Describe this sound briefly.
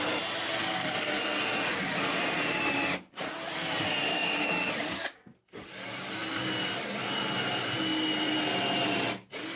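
20 V cordless drill boring holes into plywood, its motor running under load in four long runs separated by brief stops.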